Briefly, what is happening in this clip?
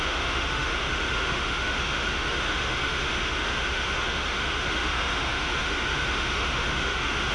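Helicopter engine and rotor noise heard from inside the cabin in flight: a loud, steady drone.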